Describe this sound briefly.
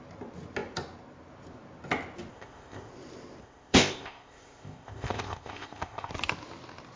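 Clicks and knocks of computer parts being handled on a hard tabletop.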